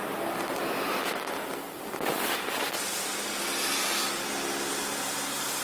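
A few sharp clicks and knocks inside a parked car's cabin, the loudest about two seconds in, over a faint steady hum.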